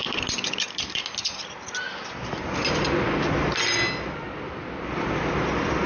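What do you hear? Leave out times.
Stainless steel forks and spoons clinking against each other as a utensil is pulled out of a plastic cutlery holder, a quick run of sharp clinks.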